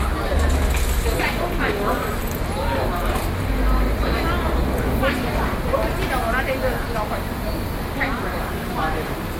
From the MRT station to the High Speed Rail Station, Sony PCM D50 + Soundman OKM II
高雄市 (Kaohsiung City), 中華民國